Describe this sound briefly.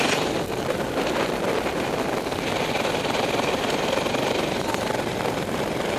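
Dirt bike engines running at a steady riding pace, mixed with a constant rush of wind noise on the microphone.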